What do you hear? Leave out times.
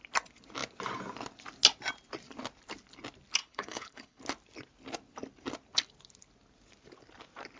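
Close-miked chewing and smacking of mouthfuls of jjajang rice and side dishes, with quick clicks of a wooden spoon and chopsticks against the plate.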